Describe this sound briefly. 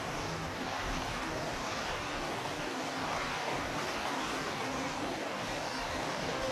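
Choppy inlet water rushing and splashing around a passing center-console boat, a steady wash with a low engine hum underneath.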